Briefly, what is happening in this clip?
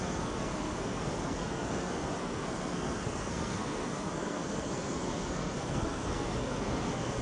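Wind buffeting the microphone: a steady rushing noise with a deep rumble.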